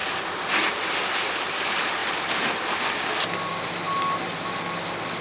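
A large structure fire burning, a steady rush of flames with a few sharp crackles and pops. About two-thirds in, a vehicle's reversing alarm starts beeping at an even pace over a low engine hum.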